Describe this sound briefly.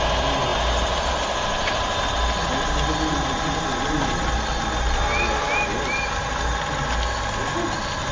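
HO-scale model freight train rolling past, with the steady hum and throb of the locomotive's sound-equipped diesel engine easing off slightly as the cars go by, and a light regular ticking.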